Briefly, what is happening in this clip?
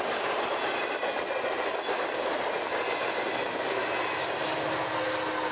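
A freight train of autorack cars rolls past close by, its wheels clacking over rail joints amid steady rolling rumble and faint high flange squeals.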